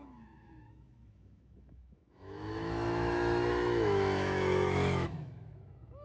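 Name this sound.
car burnout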